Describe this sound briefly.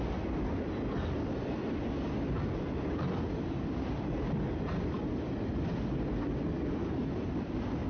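Freight train of autorack and empty intermodal cars rolling past close by: a steady rumble of steel wheels on rail with clicking over rail joints and a couple of brief high-pitched wheel squeals.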